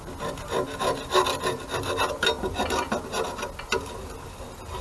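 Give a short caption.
Metal suspension parts being scrubbed clean by hand: repeated rough scraping strokes.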